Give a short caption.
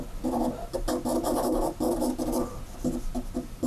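Graphite pencil hatching on drawing paper: runs of quick back-and-forth scratching strokes with short pauses between them, laying in shadow tone.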